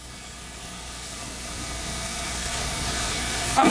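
Steady hiss of recording and room noise with a low hum beneath it, slowly growing louder during a pause in speech; a man's voice comes back at the very end.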